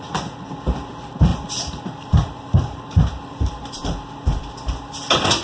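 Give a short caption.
Footsteps walking away across the floor.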